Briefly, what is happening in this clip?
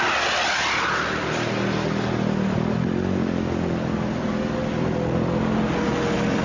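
Diesel coach bus driving past close by.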